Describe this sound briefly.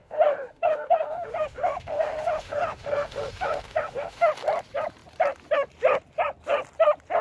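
Beagle hounds baying on a scent trail.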